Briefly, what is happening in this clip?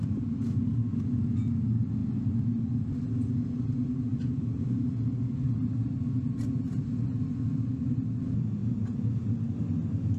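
A steady, loud, low rumble of machinery running.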